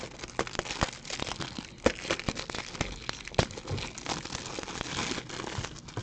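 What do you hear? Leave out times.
Plastic shrink wrap on a pack of Ultra Pro 3" x 4" Super Thick toploaders crinkling and crackling as hands work at it, with many sharp clicks.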